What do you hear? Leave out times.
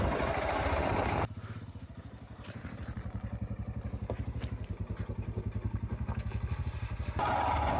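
Royal Enfield Himalayan's 411 cc single-cylinder engine being ridden off-road.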